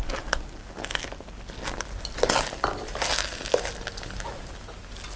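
Wooden spatula stirring and scraping sticky rice and grated coconut in a stainless steel wok: faint, irregular scrapes and light knocks.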